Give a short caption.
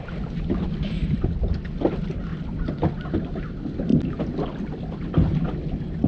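Water slapping against the hull of a bass boat in choppy water, irregular knocks and splashes over a steady low rumble of wind on the microphone.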